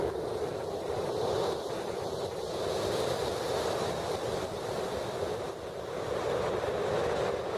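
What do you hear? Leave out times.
Storm surf breaking on a pebble beach.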